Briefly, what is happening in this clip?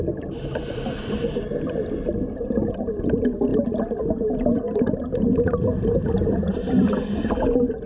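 Scuba diver's breathing heard underwater: a steady, low bubbling rumble of exhaled air escaping from a regulator, broken by three hissing inhalations through the regulator.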